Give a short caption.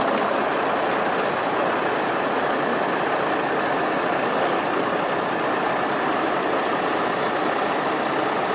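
Fire engines idling: a steady, continuous engine din with no distinct events.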